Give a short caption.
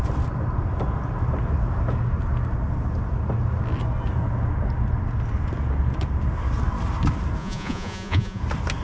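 Knocks, taps and scrapes as interlocking plastic deck mat tiles are pressed into place and a portable plastic fuel tank is shifted onto them, over a steady low rumble.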